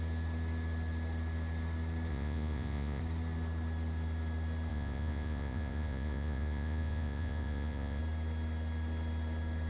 Sound effects > Other mechanisms, engines, machines
Live airboat recording taken from the deck of an airpoat hurtling through the swamps. Live recorded on an iPhone. No dialog, just airboat engine noise.
nature, field-recording, outdoors, Airboat, swamp, boat